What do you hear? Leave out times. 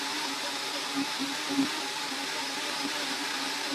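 Two high-powered countertop blenders, a VAVA and a Ninja, running together at full speed on a seven-minute soup blend, making a steady whir.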